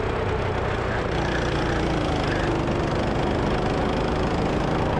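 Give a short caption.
Go-kart engine running under throttle.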